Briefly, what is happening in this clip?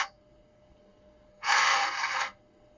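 The servo motor of a Dactron Auto STAC ST1000W servo-controlled AC voltage regulator runs in four short bursts, the third the longest. Each burst is the regulator readjusting to hold its output near 220 V as its input voltage is stepped down.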